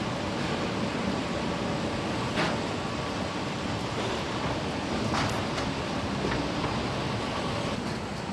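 Car assembly plant hall noise: a steady machinery hum with faint steady tones, broken by short sharp knocks about two and a half seconds in and again, louder, a little past halfway.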